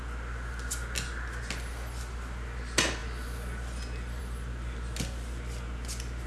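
Trading cards slid and flipped one behind another in the hands: faint scrapes and small clicks of card against card, the sharpest a little over two and a half seconds in, over a steady low hum.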